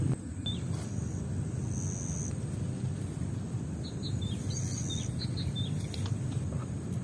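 Outdoor rural ambience: insects chirping in short bursts of about half a second over a faint steady high insect drone, with a few brief bird calls, over a low steady background noise.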